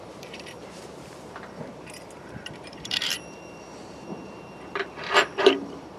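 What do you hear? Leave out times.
Small metallic clinks, taps and rubbing as a brass cleat with a threaded stud is handled against a steel boat deck.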